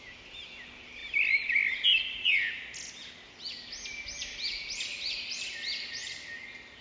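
Birds chirping and calling in a rural ambience: a few louder chirps about one and a half seconds in, then a run of repeated rising-and-falling notes, two or three a second, through the middle.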